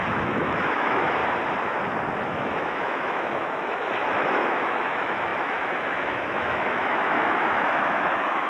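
Steady rushing noise of surf, swelling and easing every few seconds.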